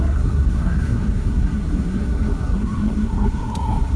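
A distant siren wailing: one faint tone that rises slowly, then falls and starts to rise again, over a low steady rumble.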